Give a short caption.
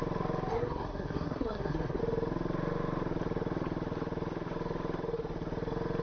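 Motorcycle engine running steadily while being ridden at an even pace over a muddy, rough road, with road and wind noise.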